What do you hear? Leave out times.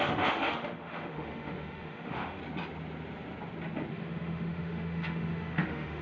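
Excavator's diesel engine running steadily as it loads soil into a dump truck, with scattered knocks and clatter from the work.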